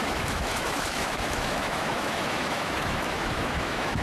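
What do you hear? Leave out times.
Wind blowing against the microphone over the steady wash of waves.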